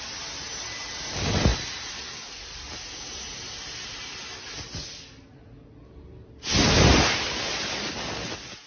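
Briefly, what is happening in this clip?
Fiber laser tube cutting machine cutting a square metal pipe with a bevel head: a steady hiss of the cutting-gas jet, with a few louder gusts.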